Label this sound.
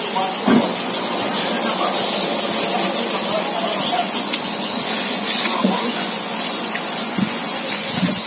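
wire wool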